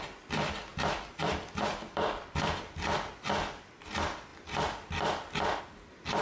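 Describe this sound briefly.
Kitchen knife slicing fresh ginger into thin strips on a plastic cutting board.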